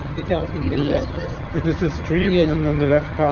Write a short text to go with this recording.
occupy berlin camp, people talking, campfire, 20-30 people around, improvised kitchen in one of the tents. the night will be cold.